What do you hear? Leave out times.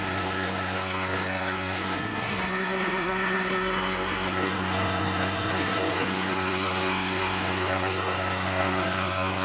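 Case IH 1255XL tractor's diesel engine running steadily while driving a PTO dynamometer.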